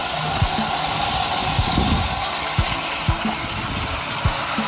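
LEGO Express Passenger Train (set 60337) running on plastic track: its motor and wheels give a steady whirring hiss, with soft irregular clicks as the wheels cross the track joints.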